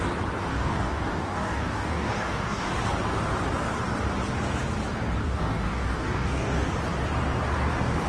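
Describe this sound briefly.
Steady outdoor city ambience of distant road traffic.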